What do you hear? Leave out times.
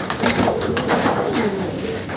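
A loft full of domestic pigeons cooing, many low, wavering coos overlapping without pause, with a few short sharp taps among them.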